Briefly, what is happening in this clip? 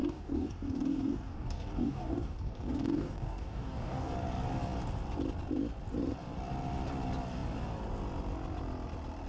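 Beta 300 RR two-stroke enduro motorcycle being ridden on a dirt trail, the engine rising and falling with repeated short bursts of throttle.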